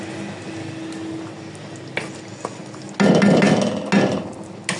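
Cooking utensils knocking and clattering against a cooking pan: a quick run of sharp knocks about three seconds in, then a couple of lighter clicks near the end.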